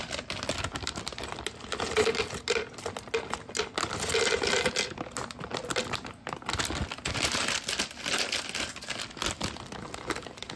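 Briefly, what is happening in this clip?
Plastic bag of ice cubes crinkling as it is handled and opened, with ice cubes clattering into a plastic cup.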